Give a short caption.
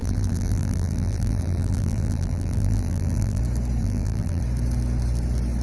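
Stick-welding arc burning an eighth-inch 7018 low-hydrogen rod at about 140 amps.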